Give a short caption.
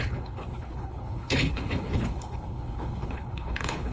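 A cat crunching dry kibble: a few faint, scattered crunches from its teeth over a steady low hum.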